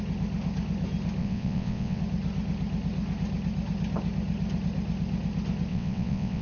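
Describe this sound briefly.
Engine driving an antique circular sawmill, running steadily with a rapid, even pulse while the blade spins free.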